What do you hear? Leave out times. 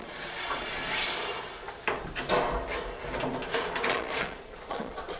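Metal siding panel scraping and knocking against the wall as it is slid and pressed into place, in an uneven run of rubs with a few sharper knocks.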